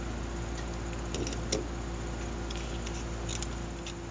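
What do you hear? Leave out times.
Metal tongs tapping and clicking against a wooden cutting board, with scattered sharper knocks of metal tableware being handled.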